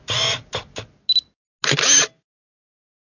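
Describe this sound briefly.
Camera operating sounds from a photography-channel intro.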